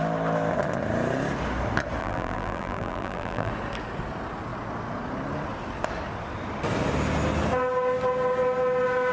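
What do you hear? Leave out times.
Cars accelerating away one after another, their engines revving up in rising sweeps.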